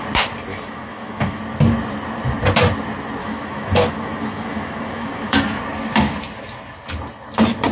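Sharp clicks and knocks of utensils against a stainless-steel cooking pot, scattered roughly a second apart over a faint steady hiss. The closest ones come near the end, as a ladle stirs the pork and broth in the pot.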